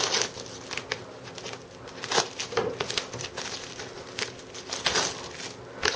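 Cardboard and clear plastic packaging of a boxed SSD crinkling and rustling as it is handled and pried open by hand, in irregular bursts with louder crackles a moment in, about two seconds in and about four and a half seconds in.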